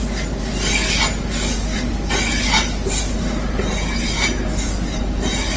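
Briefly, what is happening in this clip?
Santoku knife edge drawn again and again along a small block to remove the burr left by the 1000-grit whetstone: a series of faint, short scraping strokes at uneven intervals.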